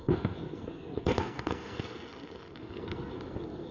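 Fireworks going off: one sharp bang about a third of a second in, then three quick cracks in a row around one and a half seconds in.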